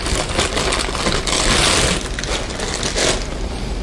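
Clear plastic bag crinkling in irregular bursts as it is handled and pulled off a telescope camera, loudest about two seconds in.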